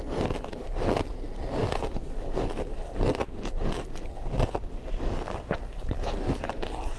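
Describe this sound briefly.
Close-miked crunching and chewing of crumbly, powdery frozen ice: a continuous run of crisp bites and crackling chews.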